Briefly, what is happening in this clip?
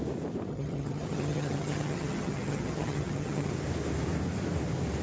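Ship's wake churning and rushing alongside a moving ship, with heavy wind buffeting the microphone; a loud, steady wash of noise.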